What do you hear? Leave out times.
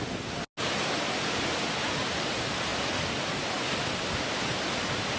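Waterfall: water cascading over rock into a pool, a steady, even rush of falling and splashing water.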